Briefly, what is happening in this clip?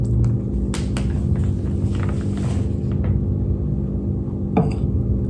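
A fork stirring powdered mold mix into water in a glass bowl: light clicks of the fork against the glass and a soft wet squishing.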